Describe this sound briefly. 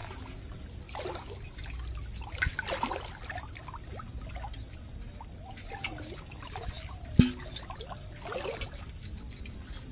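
Steady high-pitched insect buzzing over the gentle sound of shallow water trickling and splashing as a rope line and scoop net are worked through it.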